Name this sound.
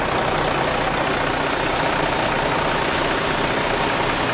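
bus engine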